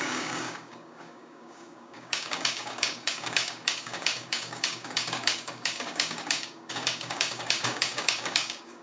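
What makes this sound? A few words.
typewriter keys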